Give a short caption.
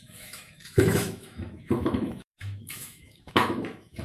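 Children eating watermelon slices and handling the plates on a table: scattered short bites and slurping noises with small knocks of plates.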